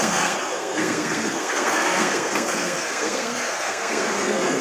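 Mini 4WD cars racing on a plastic track, one an S2 chassis with a Torque-Tuned motor: a steady whirring hiss of small electric motors and gears running at full speed. A brief loud sound cuts in near the end.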